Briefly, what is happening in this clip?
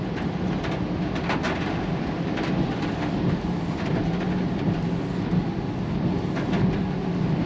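Rain and wind with road traffic, a steady low hum underneath.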